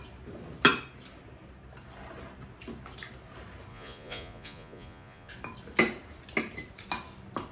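Spoons and chopsticks clinking and scraping against ceramic bowls during a meal: scattered sharp clinks roughly once a second, the loudest a little under a second in and about six seconds in, coming closer together near the end.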